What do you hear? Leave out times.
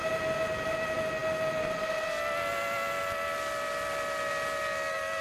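FPV quadcopter's brushless motors whining steadily, heard through the onboard camera.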